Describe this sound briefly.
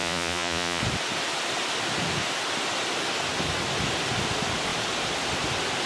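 A tall mountain waterfall pouring down a rock face: a steady, full rush of falling water.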